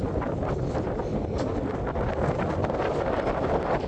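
Wind buffeting the microphone: a loud, steady low rushing noise with no break.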